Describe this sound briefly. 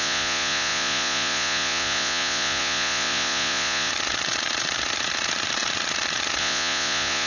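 Canon EOS-1D X Mark II's mirror and shutter firing in a continuous high-speed burst: a rapid, steady mechanical clatter that never pauses.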